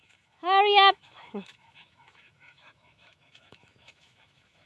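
A single loud, wavering cry from a farm animal about half a second in, lasting about half a second, followed by a brief lower falling sound. After that come only faint scattered ticks and rustles of walking over dry, leafy ground.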